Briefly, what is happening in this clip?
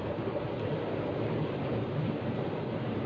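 Sydney C-class single-truck tram running along the line, heard from inside its saloon: a loud, steady rumble.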